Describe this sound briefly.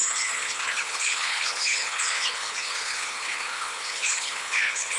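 Birds chirping and calling in many short notes that glide up and down, over a steady outdoor hiss: a nature ambience with no voices.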